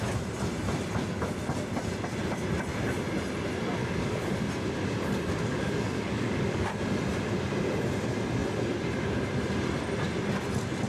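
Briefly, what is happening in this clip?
Freight train of open gondola wagons rolling past close by, the wheels clattering over the rail joints in a steady, loud rumble.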